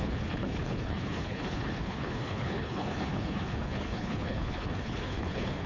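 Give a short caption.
Steady, loud rush of wind and road noise on the microphone of a motorcycle riding at speed, with the engine running underneath.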